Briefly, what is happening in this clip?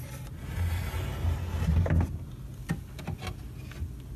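Wooden cabinet doors and a pull-out drawer of a homemade entertainment stand being opened and shut: a series of sharp wooden clunks.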